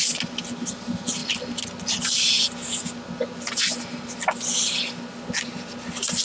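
Paper pages of a handmade junk journal being turned and handled: a series of short, soft rustles with a few light clicks.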